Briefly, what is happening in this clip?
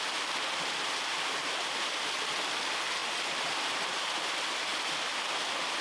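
Small waterfall splashing into a rocky pool: a steady, even rush of falling water.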